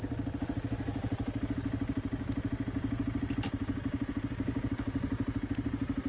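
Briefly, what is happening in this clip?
Quad (ATV) engine idling.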